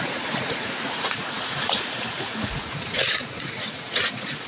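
Handling and rustling noise over a faint steady outdoor background: a sharp click about one and a half seconds in, then brief brushy rustles, as a handheld phone camera is moved through leafy undergrowth.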